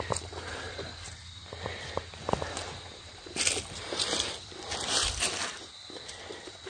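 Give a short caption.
Soft rustling and small crackles of dry fallen leaves and grass as a puppy sniffs and steps about in them.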